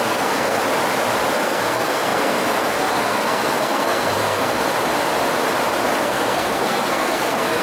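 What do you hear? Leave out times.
Steady rush of flowing river water, with a thin, steady high whine above it.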